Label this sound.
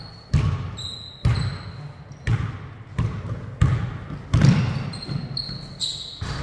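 basketball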